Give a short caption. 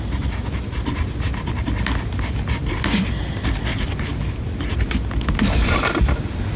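Graphite pencil scratching across watercolour paper while lettering a title and signature.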